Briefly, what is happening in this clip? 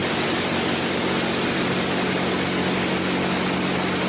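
Large crawler bulldozer's diesel engine running at a steady pitch under a constant hiss.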